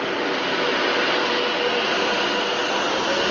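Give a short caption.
An Avanti West Coast Class 390 Pendolino electric train moves along the platform with a steady rumble of wheels on rail and a hum from its electric traction equipment.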